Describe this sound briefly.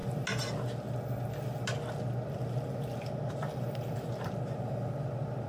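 Raw chicken pieces and sliced onions being turned and mixed by hand in a nonstick pan, with soft squishing and a few sharp clicks against the pan, over a steady low hum.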